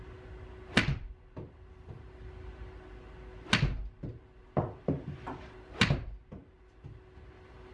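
Three 7-iron pitch shots with Callaway Warbird golf balls in a simulator bay, about two and a half seconds apart. Each is a sharp smack of the club on the ball, with the ball hitting the impact screen just after. Fainter knocks fall between the second and third shots, over a faint steady hum.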